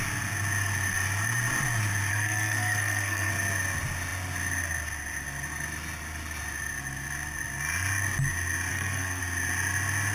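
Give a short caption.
Snowmobile engine running at a fairly steady pace while riding through powder, heard from on the sled, with a few sharp knocks along the way.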